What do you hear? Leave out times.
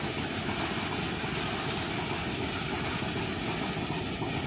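A long Indian Railways freight train of loaded open wagons passing close by: a steady loud rumble and rush of steel wheels on rail.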